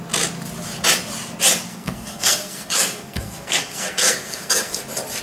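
A hand rubbing a folded sheet of coloured paper flat against a tabletop to set the crease: about eight short swishing strokes, roughly two a second.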